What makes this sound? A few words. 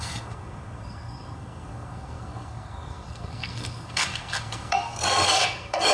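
file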